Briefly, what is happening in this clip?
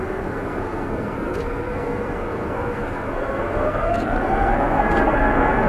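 Airbus A350-900's Rolls-Royce Trent XWB turbofans spooling up.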